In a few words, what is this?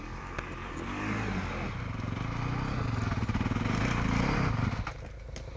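motorcycle engine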